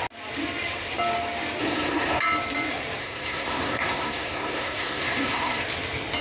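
Chopped onions frying in hot oil in a stainless-steel kadai, sizzling steadily as a spatula stirs them. The spatula knocks sharply against the pan twice, and the sound briefly cuts out near the start.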